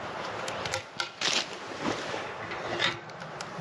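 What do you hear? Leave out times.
Hatchet splitting kindling on a wooden chopping block.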